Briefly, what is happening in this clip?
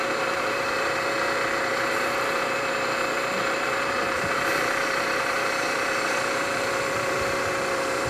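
Milling machine running steadily as a boring head cuts a 0.700-inch counterbore in a small metal block, shaving off chips.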